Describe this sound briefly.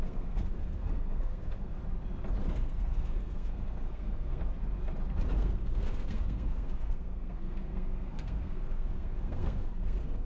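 Inside the cab of a moving MAN Lion's City city bus: a steady low rumble from the running bus, with frequent short creaks and rattles from its interior fittings.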